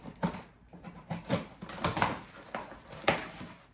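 Small cardboard box being opened: a box cutter slitting the packing tape, then the flaps pulled open, making irregular scraping, tearing and crackling of cardboard, with one sharper crack a little after three seconds in.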